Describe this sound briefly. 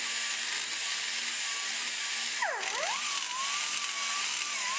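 High-speed die grinder running with a small grinding bit against the cast iron around a valve guide boss, blending it into the port. It holds a steady high pitch with a constant hiss.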